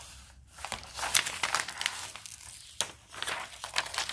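Protective film being peeled back from the sticky diamond painting canvas, with irregular crackling and crinkling as it comes away from the adhesive.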